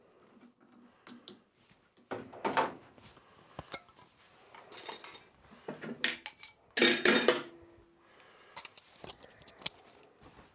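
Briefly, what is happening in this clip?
Steel lathe tooling clinking and clattering as it is handled, a collet and collet nut being fitted into the collet holder held in the four-jaw chuck. Scattered light clinks.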